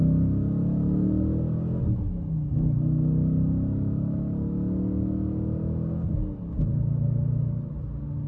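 2019 Dodge Challenger R/T's 5.7-litre Hemi V8 pulling under acceleration, its pitch climbing through the gears of the six-speed manual. It breaks off for upshifts about two seconds in and about six and a half seconds in, then settles lower and steadier near the end.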